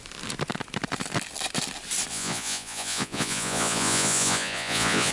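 Dry crackling and crunching of snow in deep frost as a frozen pike is hooked onto a spring scale and pulled up off the snow. The crackles come in quick irregular snaps, with a brief scraping hiss about three and a half seconds in as the fish comes away from the snow.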